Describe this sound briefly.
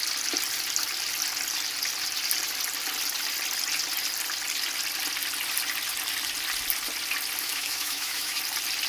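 Chicken drumsticks deep-frying in a pot of oil still at about 450 degrees with the propane burner off, a steady bubbling sizzle.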